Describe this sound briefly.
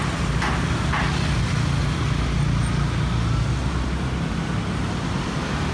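City street traffic: motor vehicles running and passing in a steady low rumble.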